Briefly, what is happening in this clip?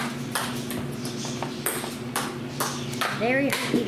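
Brother electric sewing machine running.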